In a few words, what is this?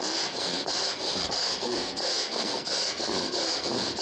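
breathing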